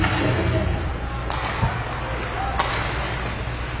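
Ice hockey game sound in a rink: skates and sticks on the ice under indistinct shouting voices, with a few sharp knocks of stick and puck.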